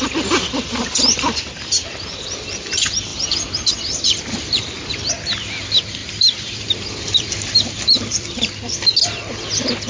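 Many short, high-pitched chirping calls from small animals, scattered and overlapping, with a low steady hum coming in about halfway through.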